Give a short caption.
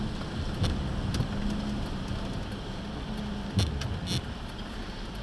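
Vehicle interior noise while driving on rain-wet city streets.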